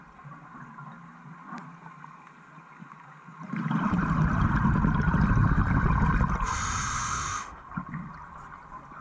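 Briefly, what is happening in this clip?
Scuba diver's exhaled breath bubbling out of the regulator, heard underwater.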